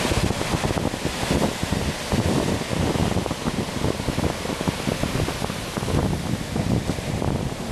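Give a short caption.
Ocean surf breaking and washing up a sandy beach, a steady loud rush.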